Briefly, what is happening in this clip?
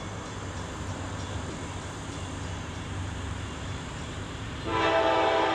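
Approaching diesel freight locomotive sounding its multi-chime air horn in the long-long-short-long pattern, the standard grade-crossing warning. Under the horn the low rumble of the train grows steadily louder as it nears.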